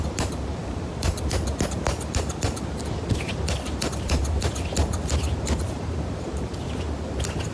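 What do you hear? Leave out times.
Hair-cutting scissors snipping close to the microphone in quick runs of crisp, clicking snips, with short pauses between the runs.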